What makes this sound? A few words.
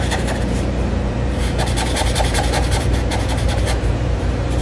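marker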